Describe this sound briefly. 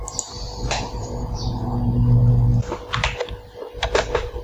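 Scattered clicks and taps of a computer keyboard and mouse, irregular and faint.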